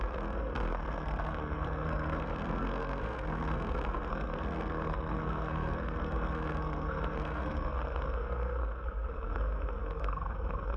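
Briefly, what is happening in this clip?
Engine of an off-road vehicle running steadily under way.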